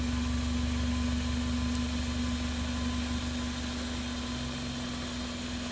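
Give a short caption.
1981 Toyota Hilux's 3RZ four-cylinder engine pulling a rock climb in first gear at a 511:1 crawl ratio.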